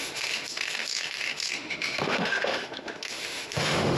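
A run of light clicks and clinks, then two rushing whooshes as aerosol spray paint is set alight; the second and louder whoosh, near the end, is a fireball flaring over the painting.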